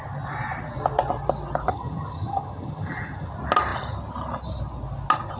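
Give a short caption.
Scissors snipping and piercing a plastic toilet-cleaner bottle.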